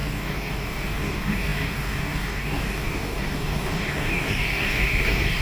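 Kolkata Metro train running between stations, heard from inside the carriage: a steady low rumble of wheels and traction on the track. About four seconds in, a higher hiss or whine grows louder.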